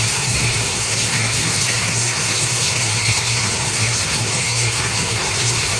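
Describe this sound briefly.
Bathtub faucet turned on.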